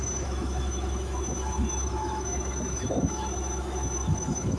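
Steady drone of a mechanised fishing boat's diesel engine running, a constant low hum with a thin high whine above it.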